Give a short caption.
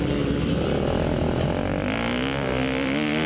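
Kawasaki KX450F's single-cylinder four-stroke engine running hard under racing load, its pitch rising and falling again and again as the throttle is worked, heard from the rider's helmet-mounted camera.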